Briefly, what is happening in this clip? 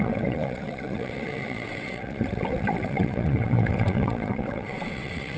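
Underwater sound through a GoPro HD Hero's waterproof housing.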